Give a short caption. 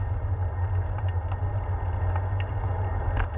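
Bicycle riding over a brick-paved street: low wind rumble on the handlebar-mounted camera with a constant rattle of small clicks from the bricks.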